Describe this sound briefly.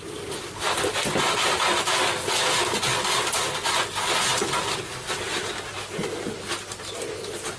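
Kittens scratching and rustling at close range, with many short soft clicks and scuffs and camera handling noise as the kittens move against the microphone.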